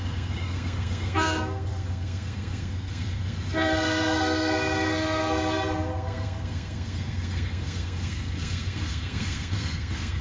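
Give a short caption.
BNSF diesel freight locomotive sounding its multi-note air horn in the grade-crossing pattern, long, long, short, long, over the steady low rumble of its engine.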